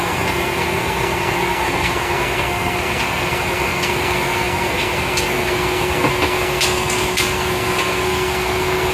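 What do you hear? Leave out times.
Seibu 2000 series field-chopper-controlled electric train running at speed, heard inside the passenger car: a steady rumble of wheels on rail under a traction-motor hum that slowly rises in pitch.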